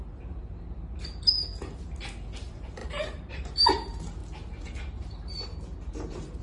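A dachshund puppy gives two short, high yips, about a second in and again a couple of seconds later, amid light clicks and scuffs of its paws on a tile floor.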